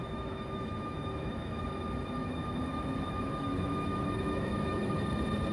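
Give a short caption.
Newag Griffin electric locomotive drawing slowly into the platform: a low rumble with steady electric whining tones from its traction equipment, growing louder as it comes alongside.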